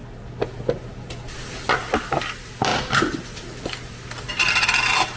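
Knocks and clicks of kitchen utensils being handled on a countertop, then, near the end, about a second of rapid metallic clinking and rattling from a nested set of round metal cookie cutters.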